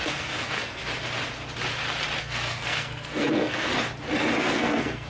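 Plastic wrap rustling and crinkling as it is tugged down off a boxed copier, in several noisy surges from about two to five seconds in.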